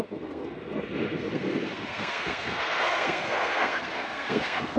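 Ryanair Boeing 737-800's jet engines on final approach, passing low and close: a steady rushing roar that grows brighter and higher-pitched from about one and a half seconds in, then eases near the end, with wind buffeting the microphone.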